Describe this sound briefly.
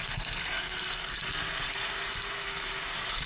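Arctic Cat snowmobile engine running as it tows a skier, its tone slowly rising in pitch as it gathers speed. Skis hiss over the snow, and this hiss.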